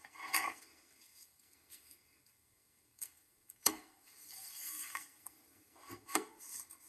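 Cleaning rod pushing patches through an AR-15 barrel: scraping and rubbing strokes, with a few sharp metal clicks, the loudest near the end.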